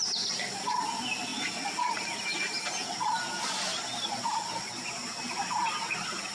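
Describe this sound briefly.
Forest ambience of birds calling and insects droning.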